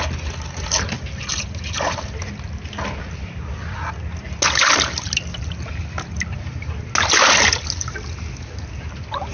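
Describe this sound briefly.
Water balloons squeezed in a tub of water until they burst.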